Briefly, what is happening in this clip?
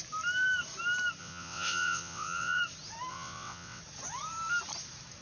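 Baby macaque crying.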